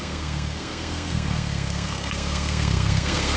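Honda Cross Cub 110's single-cylinder four-stroke engine running under way, its note shifting in pitch and growing louder toward the end.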